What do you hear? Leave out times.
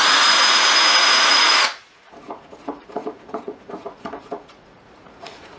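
Cordless drill driving a screw up into a plywood fence.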